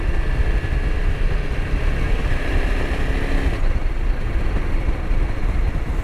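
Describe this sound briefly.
Honda CRF300L Rally's single-cylinder engine running at a steady cruise, with heavy wind buffeting on the microphone and tyres on wet pavement.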